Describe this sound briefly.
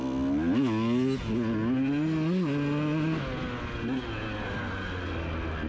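Husqvarna TC125 two-stroke motocross engine under way.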